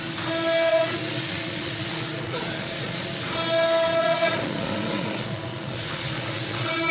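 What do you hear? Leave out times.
CNC router spindle running with a steady high whine as its bit carves a relief pattern into a wooden door panel.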